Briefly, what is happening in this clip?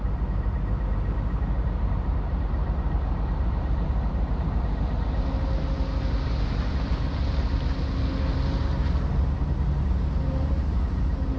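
Liebherr wheeled excavator's diesel engine running steadily as the machine creeps along a lowboy trailer deck.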